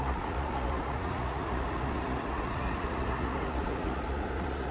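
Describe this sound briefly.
Fire trucks rolling slowly in a line, their engines rumbling steadily.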